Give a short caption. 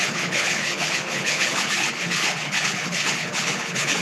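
Cururu playing: a ganzá, the notched wooden scraper, rasped in a fast steady rhythm, over violas de cocho with short plucked notes here and there.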